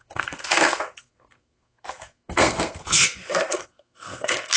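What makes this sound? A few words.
plastic packaging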